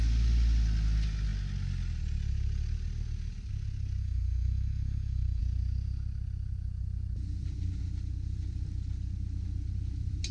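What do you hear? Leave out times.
Land Rover Discovery engine working up a rock climb, revving up and down under load.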